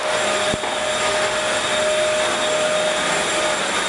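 Electric hand dryer running: a steady rush of air with a high whine. A brief knock comes under a second in.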